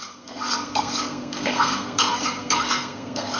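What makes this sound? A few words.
kitchenware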